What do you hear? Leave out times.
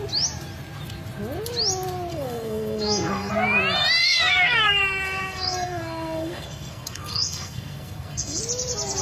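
Two domestic cats caterwauling at each other in a face-off: a string of long, drawn-out, wavering yowls.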